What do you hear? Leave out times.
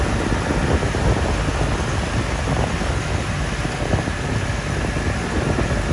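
A boat's engine running steadily under way, with wind and water noise over it.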